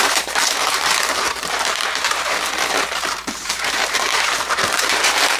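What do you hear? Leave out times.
Inflated latex modelling balloon being rubbed and twisted into segments by hand, giving a continuous dense run of crackling squeaks from the rubber.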